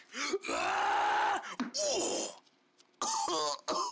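A person's voice yelling a long 'ahh!', then a shorter cry. After a brief lull, a quavering, wobbling cry comes near the end.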